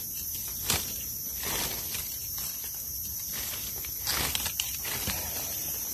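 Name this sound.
leaf litter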